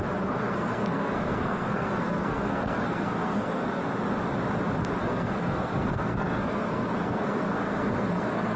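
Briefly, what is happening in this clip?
Steady rumbling background noise with a few soft knocks.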